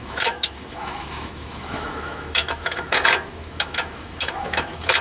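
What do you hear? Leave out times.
Hand ratchet clicking in irregular runs of quick sharp clicks, working loose the 15 mm bolts on a serpentine belt tensioner.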